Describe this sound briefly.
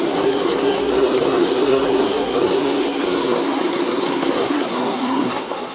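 Gasoline engine of a Wood-Mizer LX55 band sawmill running under load as its band blade cuts through a large poplar log.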